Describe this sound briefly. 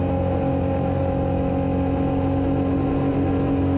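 Holden HQ race car's straight-six engine heard from inside the car at full throttle.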